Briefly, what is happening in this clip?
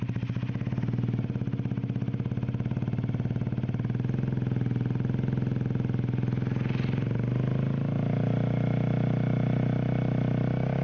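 Automatic scooter's engine sounding through an F2Racing Trioval M stainless slip-on muffler in a sound check. It idles.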